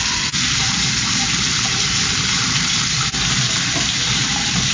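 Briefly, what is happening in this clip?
Bathroom faucet running into a sink.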